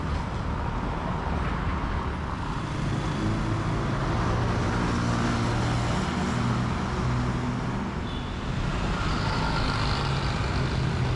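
Street traffic: cars and motorbikes passing on a city road, their engines and tyres making a continuous rumble that swells twice as vehicles go by close.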